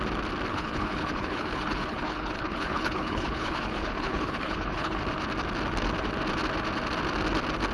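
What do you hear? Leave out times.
Steady wind rushing over the camera microphone on a moving bicycle, mixed with tyre and road rumble on asphalt.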